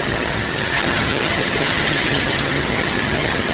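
Sea surf washing and breaking below, a steady rush of water with wind buffeting the microphone; a brief louder rush about half a second in.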